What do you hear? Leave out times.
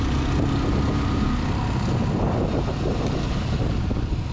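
Motorcycle engine running under way, heard from on the bike, its note rising and falling a few times with the throttle.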